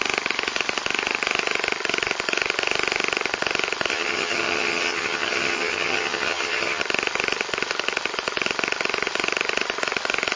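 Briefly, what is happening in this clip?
Saito FA-65 four-stroke glow engine turning a 12x6 propeller on its first run after a rebuild.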